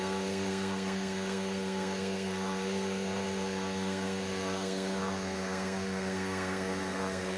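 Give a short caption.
1963 Evinrude Sportwin 10 hp two-cylinder two-stroke outboard running in a water test barrel.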